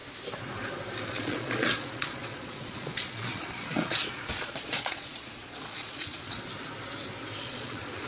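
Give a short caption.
Tape-wrapped cardboard box being torn open by hand: packing tape and cardboard flaps crinkling and ripping, with irregular sharp crackles and knocks.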